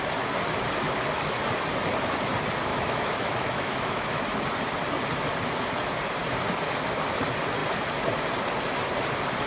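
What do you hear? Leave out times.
A small river running over rocks in a shallow cascade: a steady rushing and babbling of water.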